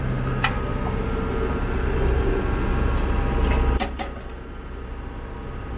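Steady drone of a sailing yacht's engine running under way, with a click about half a second in and two sharp wooden knocks about four seconds in as the wooden cockpit table leaf is folded out.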